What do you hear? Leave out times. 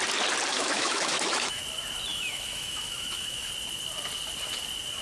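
Nature sound in three abruptly cut sections. First a steady hiss of running water.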